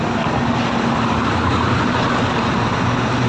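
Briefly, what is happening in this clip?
Small cars driving past one after another, a steady hum of engines and tyres on the road.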